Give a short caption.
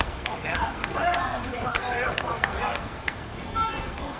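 Indistinct talk and calls from players and onlookers across a baseball field, with a few sharp clicks and a steady low rumble underneath.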